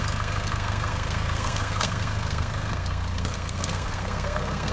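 Land Rover Discovery engine running steadily at low revs as the four-wheel-drive creeps along a narrow bush track, its note shifting slightly about three seconds in. A few short crackles and clicks sound in the second half.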